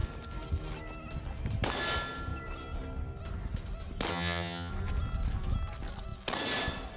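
Three loud metallic clangs, evenly spaced about two seconds apart, each ringing out, over a continuous low rumble.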